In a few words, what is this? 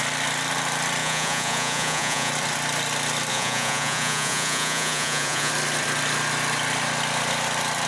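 snowblower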